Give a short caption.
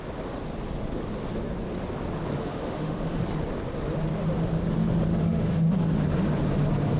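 Outboard engines of center-console powerboats running at speed through rough surf.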